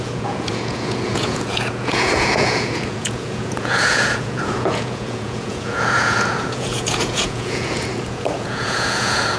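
Kitchen knife cutting raw chicken wings apart on a plastic cutting board, with a few sharp knocks of the blade against the board. Three soft breaths come in between, over a faint steady hum.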